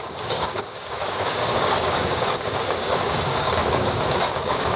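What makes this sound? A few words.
rain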